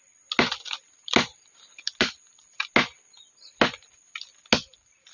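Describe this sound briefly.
Short, heavy parang (machete) chopping into the trunk of a small tree.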